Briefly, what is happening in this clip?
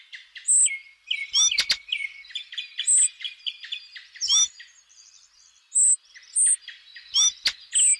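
A songbird singing a long, varied run of warbled phrases.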